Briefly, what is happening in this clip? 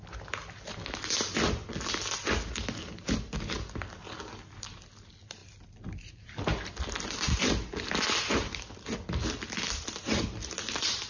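Hands squishing, kneading and stretching a thick white slime mixed with small colourful bits, making crackly, sticky squelching and tearing sounds. They come in irregular bursts with short quiet pauses between handlings.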